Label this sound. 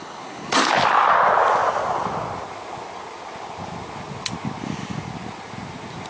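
pistol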